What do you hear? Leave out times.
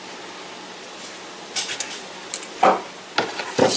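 Plastic instrument cluster housing and metal gauge plate handled on a workbench: five or so knocks and clatters.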